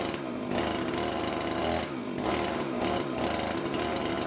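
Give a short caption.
Husqvarna two-stroke chainsaw engine running and being revved up and down. The bar is left loose so the chain can spin and wear off burrs on its drive links.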